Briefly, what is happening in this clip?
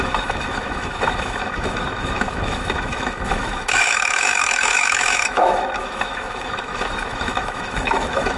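A cyclocross bike riding over grass and dirt, heard from a camera fixed to its seat stay: steady rolling and drivetrain noise with wind on the microphone, and sharp knocks and rattles from bumps.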